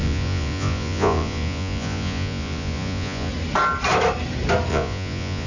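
Tap water running into a stainless steel sink while a wok is scrubbed with a steel scouring pad, with scraping and knocks of the pan against the sink. A louder metallic clank with a brief ring comes about four seconds in.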